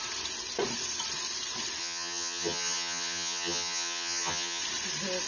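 Biryani masala of onions and ginger-garlic paste sizzling steadily in hot oil in a metal pot while a spatula stirs it, with a few sharp knocks of the spatula against the pot.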